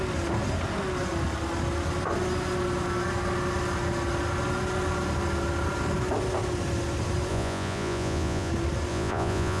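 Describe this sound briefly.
Cat M315 wheeled excavator running steadily, with a held tone that sags in pitch a couple of times as the hydraulics take load while the bucket is swung and tilted. Five or six sharp metallic clunks come from the bucket and attachment linkage.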